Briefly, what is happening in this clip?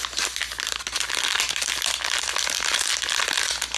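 Clear plastic bag of glitter foam letters crinkling as it is squeezed and rubbed between the hands: a dense, continuous run of crackles.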